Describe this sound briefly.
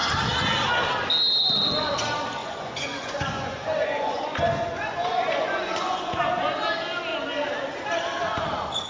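Basketball game sound in a large gym: a ball dribbling on the hardwood court amid indistinct voices of players, bench and spectators, with short sharp knocks and footfalls from play.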